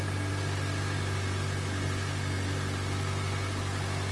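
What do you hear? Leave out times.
Car engine idling steadily just after a jump start from a separate battery, the jumper cables still connected because the car's own battery is weak.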